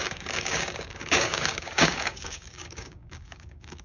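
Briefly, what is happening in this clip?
Clear plastic Lego parts bags crinkling as they are handled.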